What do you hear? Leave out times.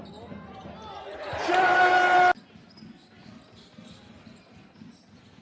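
A basketball dribbled on a hardwood court with sneaker and court noise.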